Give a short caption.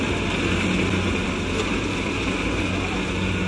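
Machinery running steadily: a constant low hum under a bright hiss, with no change in speed.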